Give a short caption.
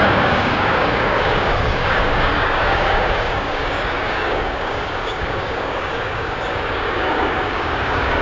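Airbus A350-900's Rolls-Royce Trent XWB turbofans at takeoff thrust.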